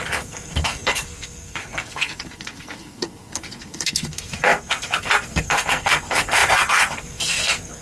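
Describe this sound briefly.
A flat paint scraper scraping, rubbing and tapping against a large canvas hung on a wall, in irregular bursts with sharp clicks between them.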